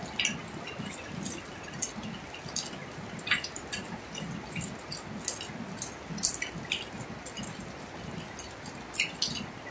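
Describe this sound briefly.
Steady rain falling on a wet paved driveway: an even hiss with many irregular, sharp drips landing close by.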